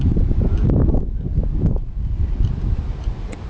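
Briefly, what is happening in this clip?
Wind buffeting the microphone.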